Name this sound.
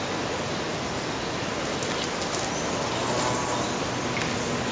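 outdoor ambience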